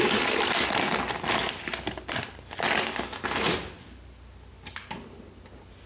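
A clear plastic zip bag crinkling as it is handled, for about four seconds. Then near quiet with a couple of faint clicks.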